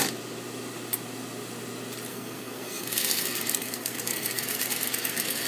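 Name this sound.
sewing machine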